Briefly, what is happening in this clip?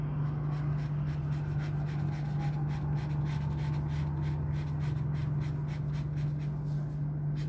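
Pen and marker drawing and shading on notebook paper.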